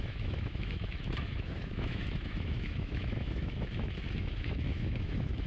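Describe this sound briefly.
Steady, loud wind buffeting on a handlebar-mounted camera microphone from a mountain bike ridden fast, mixed with the rumble of tyres rolling over a gravel forest road.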